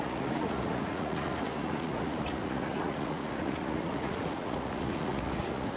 Ton de Leeuwstraat, Amsterdam, Netherlands - conservatorium Amsterdam
recorded and created by Marike Van Dijk